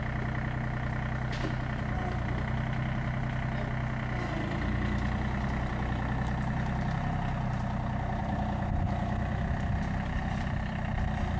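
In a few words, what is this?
tractor engine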